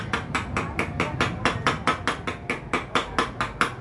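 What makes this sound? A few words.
hammer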